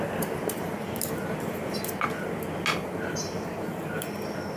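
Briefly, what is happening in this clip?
Small kitchen knife clicking and scraping against a wooden chopping board as jackfruit seeds are peeled.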